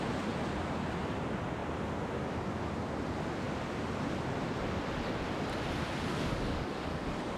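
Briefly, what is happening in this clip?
Whitewater rapids rushing and churning steadily around an inflatable kayak, with some wind buffeting the microphone.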